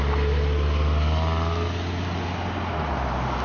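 A Honda CR-V's engine running as the SUV pulls away, with a slowly rising tone over the first two seconds; its low hum eases after about three seconds.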